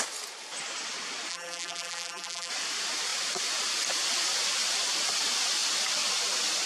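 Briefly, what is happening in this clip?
Steady outdoor forest ambience: a soft hiss with scattered faint crackles and ticks, like leaves and twigs.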